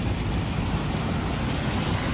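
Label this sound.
car engine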